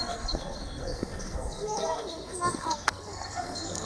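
Small birds chirping repeatedly in the trees, with people's voices talking in the background and one sharp click about three seconds in.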